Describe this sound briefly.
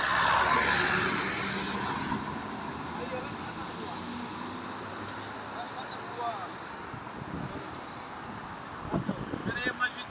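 A car passing on the road.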